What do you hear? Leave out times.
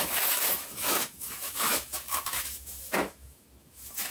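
Clear plastic protective film crinkling and rustling as it is peeled off a car window deflector, in several bursts with short pauses.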